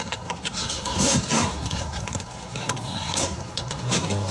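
Rubbing, scraping and scattered small clicks of a wire being pushed in behind a car's dashboard, among the wiring harness and plastic trim.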